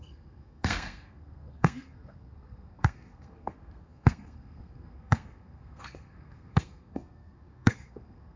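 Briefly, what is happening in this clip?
Basketball dribbled on a hard court.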